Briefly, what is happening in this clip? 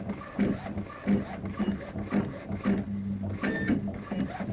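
Golf ball printing machine running: a steady, repeating mechanical clatter of clicks and knocks with short tonal whirs, going on without a break.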